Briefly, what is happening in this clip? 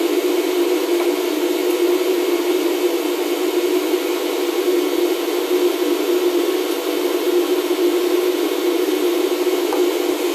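Steady air rush and fan hum of a fume hood's extraction fan, running at an even level.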